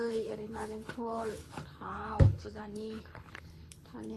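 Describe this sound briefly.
A woman talking in short phrases.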